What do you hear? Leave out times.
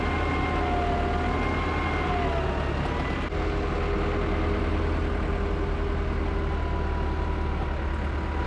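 Tractor diesel engines running steadily, over several cut-together shots.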